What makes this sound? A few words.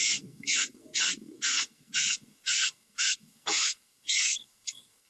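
paintbrush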